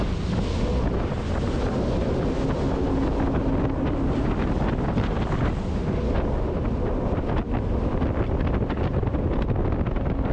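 Jet boat running fast on a shallow river: heavy wind buffeting on the microphone over the rush of water and the steady drone of the boat's engine.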